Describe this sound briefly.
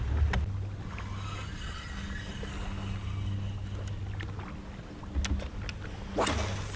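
Wind buffeting the microphone on open water: a gusting low rumble, with a faint steady low hum underneath.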